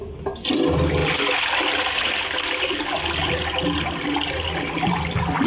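Toilet flushing: a sudden rush of water just under half a second in, then water swirling and running steadily down the bowl, swelling louder again near the end.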